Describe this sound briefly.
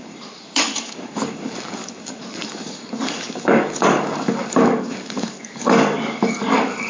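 Hands kneading and beating soft, wet besan (gram-flour) dough in a ceramic bowl: irregular slaps and knocks of dough and fingers against the bowl.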